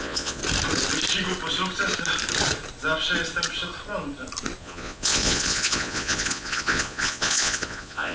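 Television dialogue played through a TV set's speaker, broken by sharp crinkling and rustling noises several times, the loudest about five seconds in and again near the end.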